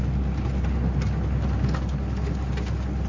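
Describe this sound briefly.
Kioti DK45SE tractor's diesel engine running steadily under load while the rear-mounted bush hog rotary cutter shreds brush, a dense rushing hash over the engine's low hum. Occasional sharp cracks stand out.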